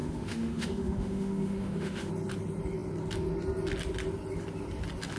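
Plastic clicking and clacking of a Yuxin Little Magic 4x4 speed cube as its layers are turned quickly by hand, in irregular clusters of clicks. A steady low hum runs underneath.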